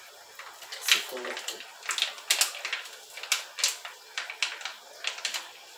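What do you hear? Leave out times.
Scattered light taps and crinkles of a plastic seasoning sachet being squeezed and shaken over chicken pieces in a plastic bowl, with brief stretches of a quiet voice in between.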